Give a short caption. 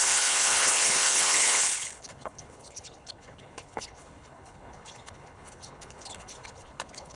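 Scattered knocks and clatter of timber boards and tools being handled.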